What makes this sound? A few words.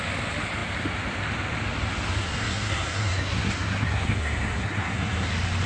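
wind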